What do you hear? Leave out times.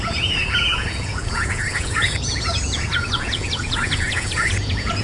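Newly hatched mallard ducklings peeping, many short, high, falling calls overlapping without pause, over a steady low hum.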